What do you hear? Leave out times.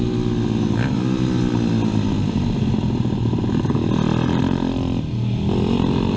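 Stock 140cc pit bike's single-cylinder engine heard from on board at race pace. Its pitch climbs under acceleration and drops back several times at gear changes and corner entries.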